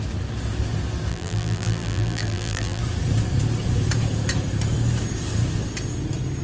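Busy street ambience: a steady low traffic rumble, with a run of sharp clicks or taps through the middle.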